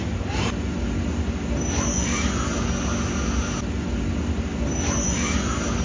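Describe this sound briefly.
CNC lathe running with its spindle turning.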